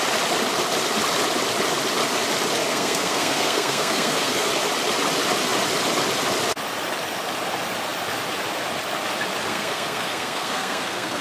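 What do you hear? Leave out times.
A shallow, rocky stream running steadily, a constant rush of water.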